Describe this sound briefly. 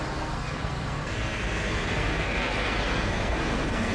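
Road traffic noise: a steady rumble of vehicle engines and tyres on asphalt, including a van driving past.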